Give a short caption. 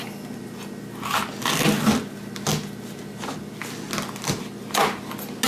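Kitchen knife slicing lengthwise through the fibrous husk of a raw Moso bamboo shoot on a plastic cutting board.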